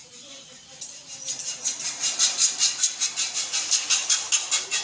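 Barber's scissors snipping through hair in a fast, even run of sharp clicks, several a second, starting about a second in.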